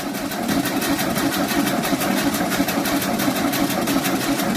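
Air-cooled flat-four engine of a 36 hp VW Beetle, straight-piped pea shooter exhaust, running steadily on its manual choke just after a cold start. It gives a fast, even, slightly rattly exhaust pulse.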